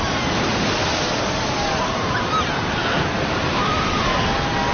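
Surf breaking and washing in a steady rush over the rocks and beach of a Cape fur seal colony, with faint, high wavering calls from seal pups above the water.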